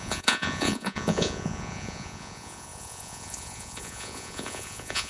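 Aluminium lid set onto a large aluminium cooking pot: a few metallic clanks and knocks about half a second to a second in. A steady low rumble from the burner's low fire sits under it. Near the end a spoon starts scraping and stirring in the pot.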